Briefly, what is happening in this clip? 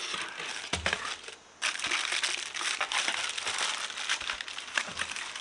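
Plastic packaging bags crinkling and rustling, with cardboard packing scraping, as wrapped parts are handled and lifted out of a cardboard box.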